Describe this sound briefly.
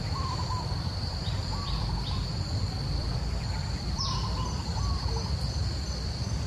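Outdoor insect chorus, a steady high-pitched drone.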